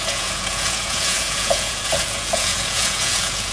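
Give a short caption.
Pieces of lamb sizzling as they fry in olive oil and tapenade in a saucepan, stirred with a wooden spoon. The spoon knocks against the pan a few times.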